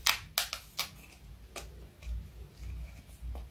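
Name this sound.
cat scratching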